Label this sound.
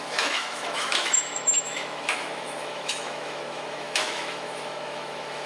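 cow headlock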